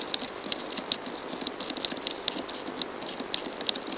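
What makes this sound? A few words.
sand martin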